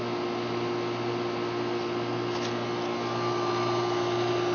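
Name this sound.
machine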